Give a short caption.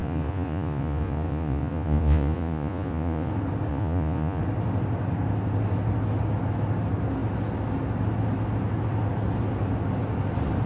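Steady road and engine noise inside a car's cabin while driving on a freeway, with a low, even hum.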